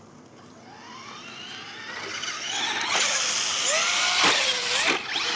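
Electric motor of a Traxxas 4x4 RC car whining and rising in pitch as it accelerates and comes closer, the revs then rising and falling under the throttle. Several sharp knocks come in the second half as the car hits the dirt over the jumps.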